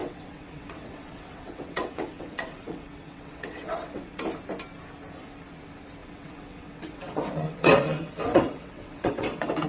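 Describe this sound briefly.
A metal spoon scrapes and clinks against an aluminium pan as chunks of beef liver and potato are stirred, in irregular strokes over a steady low hum.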